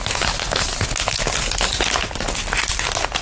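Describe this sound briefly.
Clear plastic packaging sleeve crinkling and crackling as it is handled, a dense, irregular run of sharp crackles.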